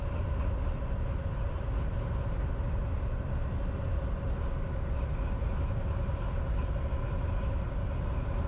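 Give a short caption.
Semi truck driving at a steady speed: a continuous low engine and road drone with a faint steady hum on top, unchanging throughout.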